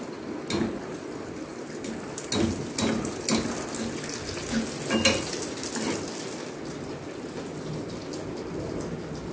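Adhirasam, a jaggery-and-rice-flour sweet, deep-frying in a small kadai of oil, with a steady sizzle. A few sharp clicks fall in the first half, as a perforated ladle works in the oil and spoons it over the disc.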